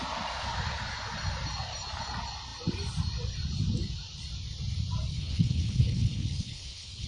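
Outdoor street noise: a passing vehicle's sound fades away in the first second or two, then uneven low wind noise buffets the phone's microphone.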